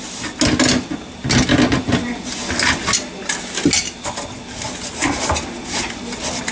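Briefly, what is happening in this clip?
Pliers gripping and turning a plastic slip nut on a garbage disposer's drain pipe.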